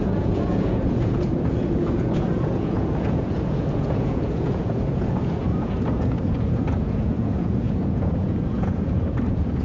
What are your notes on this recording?
After a few stops of which the distance is about 5 minutes, FULL SPEED, we reach one of the incredilbly grand and impressively decorated stations and leave the train. nonstop you hear new trains arriving and leaving while we are taking the endless escalator up to the daylight.